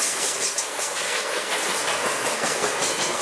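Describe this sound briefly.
Freight train of covered grain hopper cars rolling past close by: steady noise of steel wheels on rail with a running clickety-clack of wheels over the rail joints.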